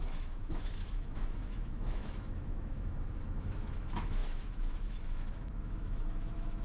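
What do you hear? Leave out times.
Hino Poncho small bus running along a street, heard from the front of the cabin: steady diesel engine and road noise with scattered rattles and knocks from the body and fittings.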